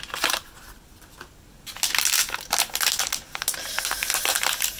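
Packaging of a blind-box mystery pin being torn open by hand, crinkling and crackling. After a quiet first two seconds, a quick run of sharp crackles begins.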